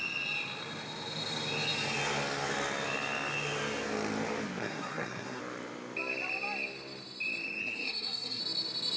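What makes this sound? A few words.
whistle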